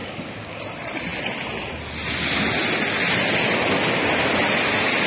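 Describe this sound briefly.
Small waves breaking and washing up a sandy beach.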